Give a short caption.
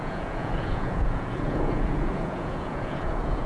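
Boeing 777-281(ER) twin jet engines running at low taxi thrust as the airliner rolls past, a steady rumble with a faint steady tone.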